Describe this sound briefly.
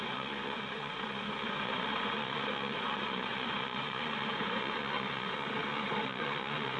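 Grundig Satellit 800 Millennium shortwave receiver playing a weak AM signal on 5850 kHz through its speaker: mostly steady static hiss, the broadcast barely above the noise. The weak signal sits around S3 to S4 on the smaller K180WLA antenna.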